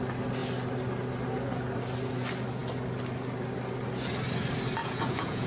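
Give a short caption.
A knife chopping fruit on a cutting board over a steady low hum.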